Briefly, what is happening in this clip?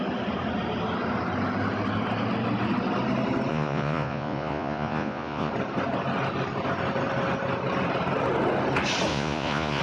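Mining haul truck backing up with its reversing alarm sounding.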